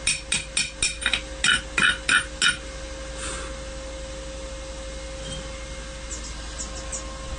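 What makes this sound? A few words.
arc welder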